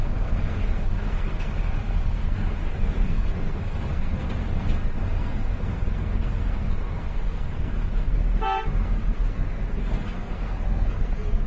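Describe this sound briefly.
A moving bus.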